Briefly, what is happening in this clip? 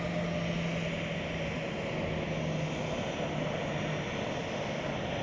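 Boeing 737-800's two CFM56 turbofan engines running as the airliner taxis, a steady jet whine over a rumble.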